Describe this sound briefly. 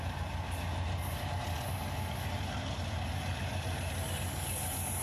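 A lashup of diesel-electric freight locomotives (GE C44-9W, EMD SD40N, GE ES44AH and ES44AC units) passing one after another at close range, their engines making a deep, steady rumble.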